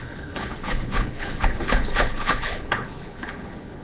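Kitchen knife slicing a red onion on a wooden cutting board: a quick run of cuts knocking on the board, several a second, thinning out toward the end.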